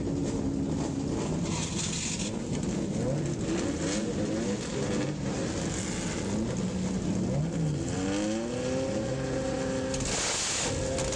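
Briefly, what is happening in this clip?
Historic racing car engines running at close range, idling with the pitch wavering as the throttle is blipped.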